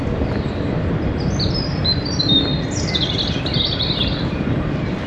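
A small songbird singing one phrase: a run of short high notes a little under one and a half seconds in, then a louder, fast flourish sweeping downward about two and a half seconds in. Under it is a steady low background noise.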